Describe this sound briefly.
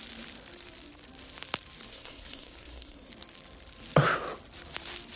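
Handling noise from a phone held in the hand: soft rustling and scattered clicks over a low room hiss.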